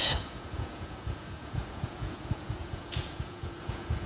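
A woman breathing out hard through her mouth, then low, irregular thuds and rumble of body movement on a yoga mat as she lowers from kneeling back onto her heels, with a faint short breath about three seconds in.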